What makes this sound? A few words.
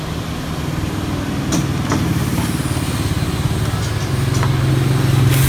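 cordless drill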